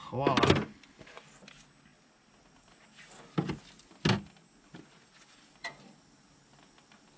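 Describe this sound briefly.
Hand socket ratchet clicking rapidly as a bolt is worked loose on an engine's cylinder head.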